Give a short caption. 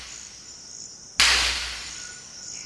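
Rubber tree seed pods bursting open on the branch.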